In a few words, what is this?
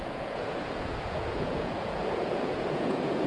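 stream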